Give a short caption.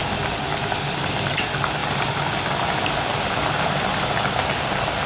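Badusha dough balls deep-frying in hot oil in a steel kadai on a low flame: a steady sizzling bubble with a few faint pops.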